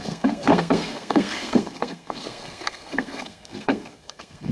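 Irregular plastic clicks and knocks from an Opel Astra G's air filter housing lid being handled and worked loose by hand, about eight in all, the loudest a little under a second in.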